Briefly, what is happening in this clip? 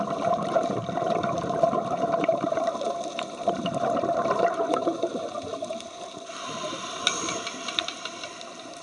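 Underwater sound of a scuba diver breathing through a regulator: long bursts of rushing, bubbling exhalation with quieter stretches between them.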